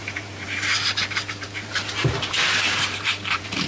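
Small balsa plane shaving a model glider wing's balsa trailing edge in several short rasping strokes. The trailing edge wood is hard and doesn't plane nicely. A soft knock comes about two seconds in.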